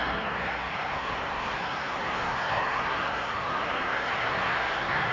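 Several 1/8-scale radio-controlled buggies racing, their motors and tyres making a loud, steady blend of noise.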